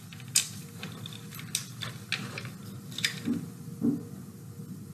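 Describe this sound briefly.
Hands working a bead onto dreamcatcher thread: scattered small clicks and rustles over a steady low room hum.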